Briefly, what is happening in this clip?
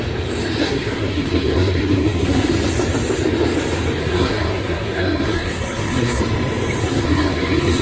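Freight cars of a long Union Pacific manifest train rolling past: a steady rumble and clatter of steel wheels over the rail joints, with a faint high wheel squeal coming and going.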